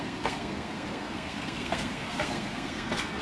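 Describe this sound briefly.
Freight train of tank cars rolling past close by: a steady wheel-on-rail noise, with repeated clicking of wheels over the rail joints.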